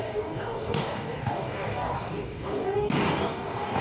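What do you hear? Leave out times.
Volleyball being struck by players' hands during a rally.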